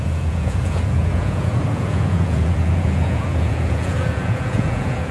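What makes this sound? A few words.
engine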